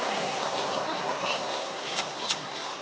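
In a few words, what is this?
ambient noise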